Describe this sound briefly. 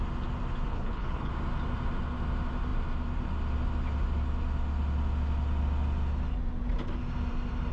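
School bus's MaxxForce DT inline-six diesel engine running steadily.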